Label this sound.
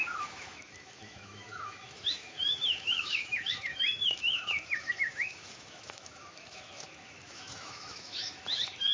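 bird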